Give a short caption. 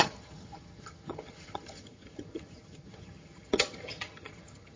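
Scattered sharp clicks and light rattles of wire leads being worked off the terminals of an air-conditioner condenser's contactor.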